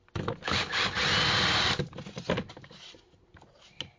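Cordless drill running in one burst of about a second and a half, unscrewing the plastic gearbox housing of a children's ride-on electric car. Faint clicks and knocks of the parts being handled follow.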